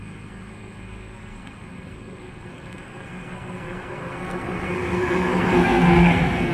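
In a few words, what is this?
vehicle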